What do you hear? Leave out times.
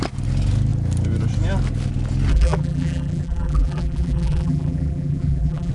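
Steady low drone of a Zastava Yugo's engine and running gear heard from inside the small car's cabin, with a few clicks and knocks over it.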